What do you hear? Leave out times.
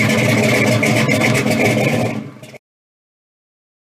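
A car engine running steadily.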